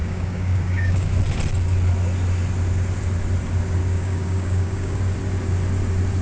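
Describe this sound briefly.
A moving minibus heard from inside its passenger cabin: a steady low drone of engine and road noise.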